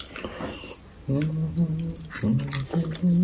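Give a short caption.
A person chewing a mouthful of steamed oyster.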